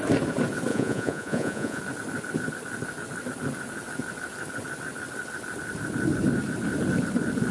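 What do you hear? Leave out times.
Steady rain with rolling thunder.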